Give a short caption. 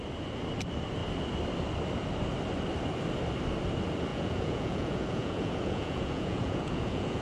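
Mountain stream water rushing steadily, an even wash of noise, with a thin steady high tone running through it.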